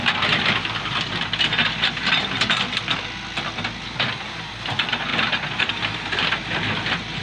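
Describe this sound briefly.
Volvo EW145B wheeled excavator's diesel engine running under load while the bucket digs into stony soil.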